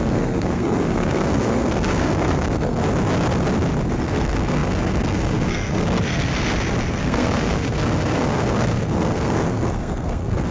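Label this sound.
wind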